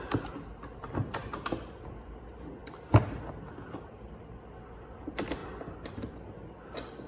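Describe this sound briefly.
Scattered small clicks and taps of hands seating the plastic dash panel of a Ryobi zero-turn mower and fitting its bolts.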